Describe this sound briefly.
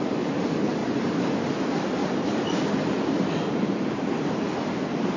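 CSX freight train passing close by.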